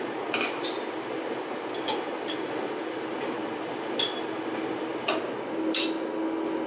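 Steel sprocket blanks clinking sharply as they are handled, half a dozen separate clinks with the loudest about five and a half seconds in, over a steady hum of workshop machinery.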